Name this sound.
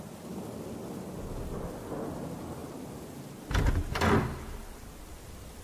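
thunderstorm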